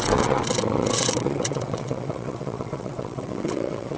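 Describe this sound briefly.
Fuji Rabbit scooter's small engine running with road and wind noise, heard from the rear rack, getting quieter as the ride slows.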